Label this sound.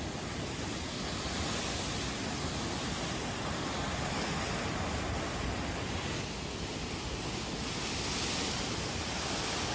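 ocean waves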